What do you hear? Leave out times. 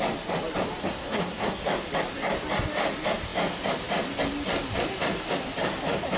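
A BR Standard Class 4 steam locomotive working a train with loud hissing steam.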